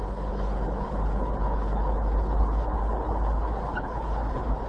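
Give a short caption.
Car driving at about 50 km/h, heard from a dashcam inside the cabin.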